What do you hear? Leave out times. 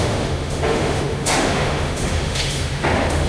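Ambience of a stone-vaulted crypt: scattered footsteps and small knocks on the stone floor, faint murmured voices, and a steady low hum underneath.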